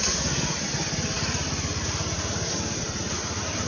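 An engine running with a fast, even low throb, under a steady thin high-pitched tone.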